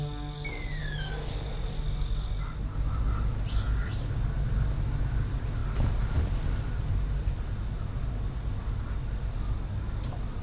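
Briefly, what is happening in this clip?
Crickets chirping in a steady, evenly repeating rhythm over a continuous low rumble, with a few faint scattered sounds.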